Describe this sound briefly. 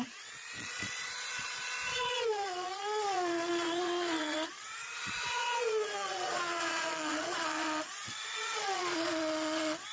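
Handheld electric rotary tool grinding and carving a coconut shell: its motor whine sags in pitch each time the bit bites into the shell and climbs back as it eases off, over and over.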